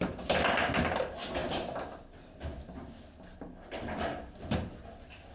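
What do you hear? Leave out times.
Table football being played: the ball struck by the plastic players and rebounding off the table, with rods clacking, making a series of sharp knocks and thuds at irregular intervals.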